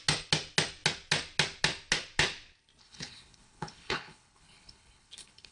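Hammer striking the back of a steel meat cleaver to chop through a cooked catfish bone on a wooden board: a rapid, even run of sharp knocks, about four a second, that stops about two and a half seconds in. A single knock follows a little later, then only quiet handling.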